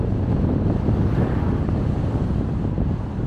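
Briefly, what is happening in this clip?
A car driving along a road: a steady low rumble of road and wind noise.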